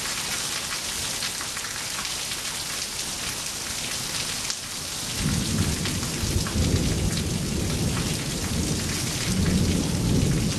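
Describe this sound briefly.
Steady heavy rain with rolling thunder.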